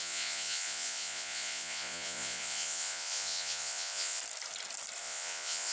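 Hot oil in an aluminium pot sizzling and crackling steadily as spoonfuls of rice-and-cheese batter are dropped in to deep-fry.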